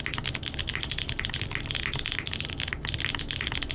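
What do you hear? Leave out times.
Steady fast typing on a Lin Whale tenkeyless keyboard with lubed vintage Cherry MX Brown switches in a polycarbonate half plate, under GMK keycaps: a dense, even run of soft keystroke clicks with a few brief pauses. A creamy sound.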